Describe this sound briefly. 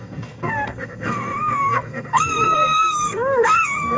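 Newborn American Staffordshire Terrier (pit bull) puppies crying in short, high-pitched squeals that rise and fall, in bursts of several cries.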